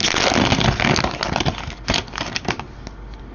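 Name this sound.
card pack wrapper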